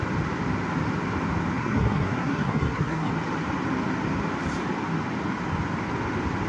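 Steady background noise, an even hiss with no break, and a faint click about four and a half seconds in.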